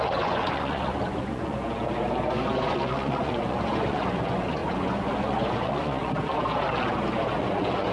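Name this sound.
noise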